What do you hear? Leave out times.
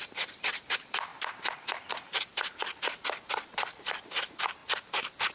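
Metal spoon scraping and crunching through snow.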